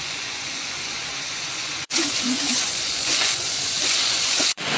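Ridge gourd stir-fry sizzling steadily in the pot. After a cut, a wooden spatula scoops and scrapes it out, with a few light knocks as it is served onto a plate.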